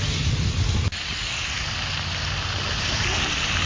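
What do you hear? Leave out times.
A vehicle engine running with a steady low rumble under the hiss of heavy rain on floodwater.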